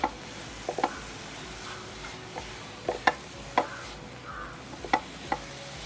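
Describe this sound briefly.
Silicone spatula stirring and scraping a thick coconut-and-jaggery filling in a nonstick frying pan, with about nine sharp, irregular knocks of the spatula against the pan over a steady low hiss.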